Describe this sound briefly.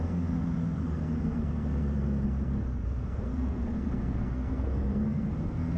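Motorcycle engine running under way on a climbing road, heard from on board.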